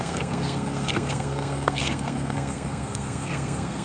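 Chef's knife slicing baby bella mushrooms, the blade tapping irregularly on a wooden cutting board, over a faint steady low hum.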